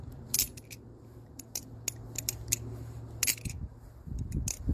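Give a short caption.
Butterfly-knife trainer being spun through rollovers: quick, irregular metallic clicks and clacks of the handles and pivots, over a low background rumble.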